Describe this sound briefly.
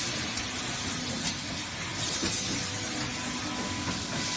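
Factory machinery running on an aluminium fin evaporator production line: a steady din with hiss and scattered clanks and clicks.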